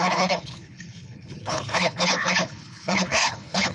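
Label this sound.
poultry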